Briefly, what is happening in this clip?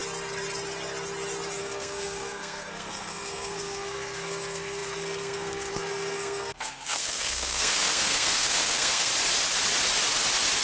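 A steady machine hum.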